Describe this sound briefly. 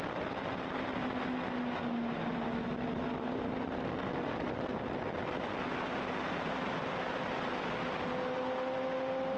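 Heavy wind rush over the fairing of a racing motorcycle at speed, with its engine note underneath, drifting slowly up and down through the corners.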